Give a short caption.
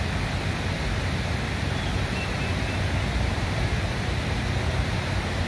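Steady rushing of a fast-flowing river, an even noise with a low rumble underneath.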